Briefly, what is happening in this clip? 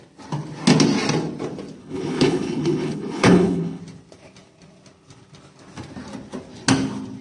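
Metal baking tray sliding into a Mito MO-888 electric oven, scraping on the rack with a few knocks that ring briefly.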